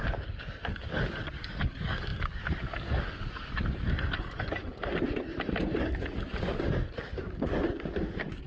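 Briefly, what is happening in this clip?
Mountain bike descending a rough dirt trail at race speed: tyres rolling and scrubbing over dirt and roots, with the bike clattering over the bumps in many sharp knocks, first across wooden boardwalk slats.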